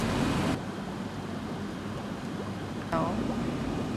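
Steady low background hum, brighter and fuller for the first moment before dropping to a quieter level, with a short spoken sound about three seconds in.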